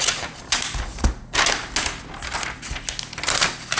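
Thin plastic protective wrap being peeled off an Apple Magic Keyboard and handled: soft rustling and crinkling, with a few sharp clicks and taps as the keyboard is turned and touched.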